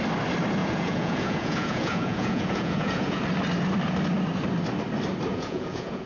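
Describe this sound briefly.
British Rail Class 33 'Crompton' diesel-electric locomotive, with its Sulzer eight-cylinder engine, approaching and running past with a freight train.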